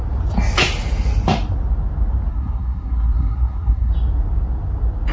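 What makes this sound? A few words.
tool handling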